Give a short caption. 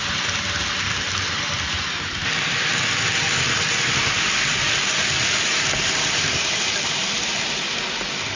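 KATO N-gauge 117 series model train running on layout track: a steady hiss and rattle of small wheels on rails and the motor.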